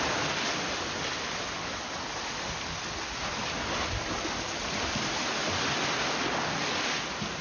Sound effects > Human sounds and actions
Beach to road
Starting from the quiet, natural coastline of Saména, the soundscape is peaceful, with only waves and birds. As you walk inland through the village, the noise gradually increases. Near the main road, traffic sounds dominate, marking a clear shift from calm nature to urban activity.
Marseille, Sound-Urban-Nature, University